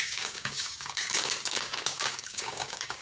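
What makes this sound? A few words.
packaging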